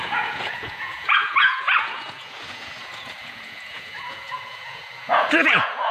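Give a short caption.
Hunting dogs yelping and baying in rapid, overlapping calls, the cry of dogs on a wild boar's trail.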